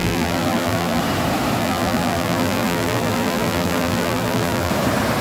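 Steady rush of a small waterfall and stream cascading over rocks.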